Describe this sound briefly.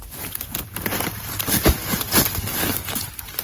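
Dry fallen leaves rustling and crackling as hands search and push through the leaf litter.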